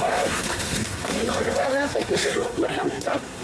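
Indistinct talk of several people, their voices overlapping and calling out without a break.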